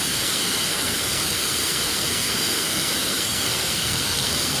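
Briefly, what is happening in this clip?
GTR flexwing microlight in cruise flight: its engine and propeller run steadily under loud rushing air from the open cockpit.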